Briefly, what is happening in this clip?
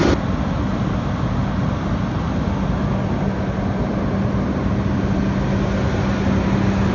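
ED75 electric locomotive standing by the platform, giving off a steady electrical hum.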